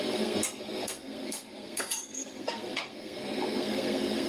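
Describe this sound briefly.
Hand hammer striking red-hot steel stock on an anvil, in clusters of quick blows with pauses between, over a steady rushing roar from the lit forge.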